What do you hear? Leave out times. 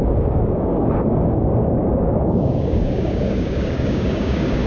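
Loud, steady roar of whitewater rapids around a kayak running them, with wind buffeting the microphone.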